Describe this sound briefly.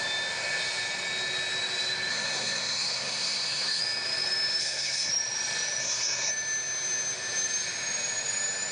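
F-4 Phantom's J79 turbojet engines running on the ground, giving a steady high whine.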